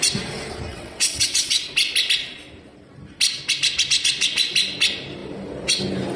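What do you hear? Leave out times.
Grey-cheeked bulbul (cucak jenggot) singing in harsh, sharp bursts of rapid-fire repeated notes.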